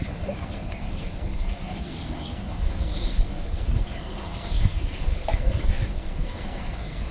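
Uneven low rumble of wind buffeting the microphone outdoors, growing stronger and gustier from about three seconds in.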